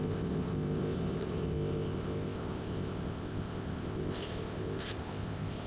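Interior noise of a city bus: a steady engine and road rumble with a faint steady whine. Two brief bursts of hiss come a little past the middle.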